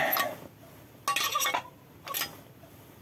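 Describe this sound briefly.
Metal parts of a Peugeot 103 SPA moped engine, the crankshaft and crankcase half, clinking and knocking as they are handled, in scattered sharp clicks. It opens with a short falling vocal sound.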